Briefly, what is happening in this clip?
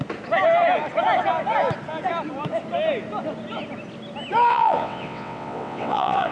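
Footballers shouting short calls to one another during play, scattered voices across the pitch.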